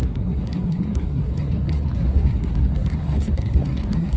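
Airbus A320-family airliner touching down and rolling out on the runway, heard from inside the cabin: a loud, steady low rumble of engines and wheels that swells a little after the first second as the ground spoilers rise, with light rattling ticks over it.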